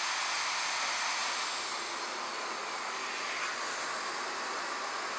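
Numatic NDD 900A vacuum extractor running at full suction, a loud, steady rush of air. It has been started automatically through its auxiliary socket by switching on an electric drill plugged into it.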